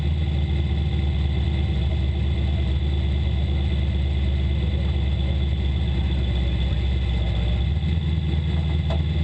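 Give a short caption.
Sport mod dirt-track race car's engine idling steadily, heard from inside the cockpit.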